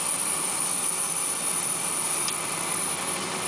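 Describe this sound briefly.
Cessna 208B Caravan's single Pratt & Whitney PT6A turboprop at takeoff power, heard from inside the cabin as a loud, steady drone.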